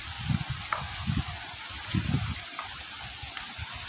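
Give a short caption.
Cardboard packaging of Truke Buds F1 earbuds being handled and opened by hand: irregular soft bumps and rustles, with a few faint clicks, over a steady hiss.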